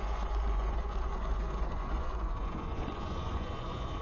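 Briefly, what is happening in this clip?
Eride Pro SS 72-volt electric dirt bike under way.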